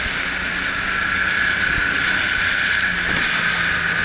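Outboard motor of an inflatable coach boat running steadily under way, mixed with wind and water noise.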